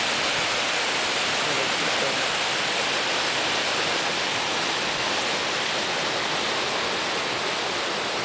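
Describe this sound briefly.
Mountain river rapids: white water rushing steadily over boulders and small cascades.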